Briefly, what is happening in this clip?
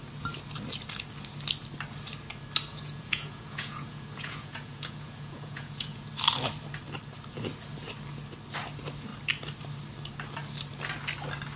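Close-up eating sounds: a person biting and chewing fried chicken eaten by hand, with many sharp wet clicks and crunches scattered irregularly, over a steady low hum.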